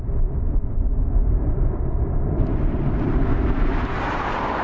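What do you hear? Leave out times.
A twin-engine jet airliner climbing away after take-off: a deep engine rumble with a steady hum of several tones.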